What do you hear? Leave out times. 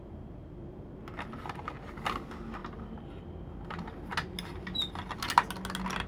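Hard plastic parts of an old Transformers Ultra Magnus toy clicking and clacking as they are handled, pulled apart and set down on a table.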